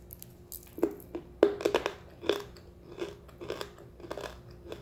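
A person biting and chewing a chunk of dry white kaolin clay: a run of about seven crisp crunches, the first about a second in.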